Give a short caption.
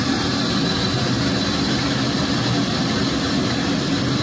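Steady hissing rush of water through a venturi injector and the plumbing of a well-water iron filter in backwash, drawing Iron Out cleaning solution up a suction tube from a bucket.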